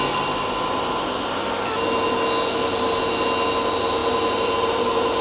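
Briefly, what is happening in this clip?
Benchtop table saw running and cutting a PVC pipe, which is pushed and rolled against the spinning blade to cut it to length. A steady whine runs under the cutting noise.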